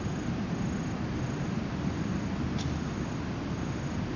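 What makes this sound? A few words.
insect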